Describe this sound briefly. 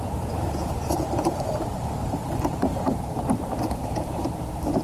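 Handling noises from wires being tugged at an electric lawn mower's control board: scattered light clicks and knocks.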